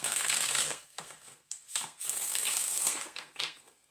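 A deck of tarot cards being shuffled by hand: two bursts of shuffling about a second long each, one near the start and one past the middle, with short flicks and taps between.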